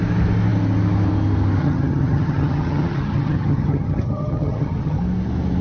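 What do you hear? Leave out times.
Supercharged Hemi V8 of a 2022 Dodge Challenger SRT Hellcat heard from inside the cabin under hard acceleration, the revs climbing and dropping back at each upshift.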